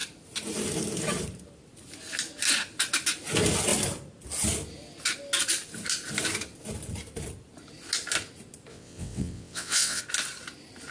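Plastic recoil starter of a Kawasaki engine being handled while its spring rewinds a new starter cord: the cord rubs through the housing in several scraping bursts, amid scattered sharp plastic clicks and knocks.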